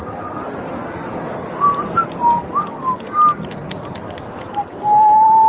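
A person whistling a short tune close to the microphone: a few short notes, then one long held note near the end, over steady background noise.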